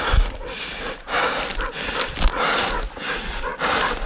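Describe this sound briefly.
Footsteps crunching through dry grass and brush, with heavy breathing close to the microphone.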